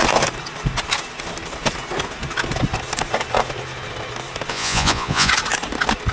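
Sharp plastic clicks and knocks from prying along the edge of an Asus X756U laptop's bottom case with a plastic pry tool: a cluster at the start, a few scattered ones, and another run about five seconds in.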